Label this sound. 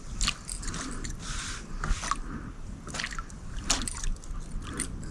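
water splashing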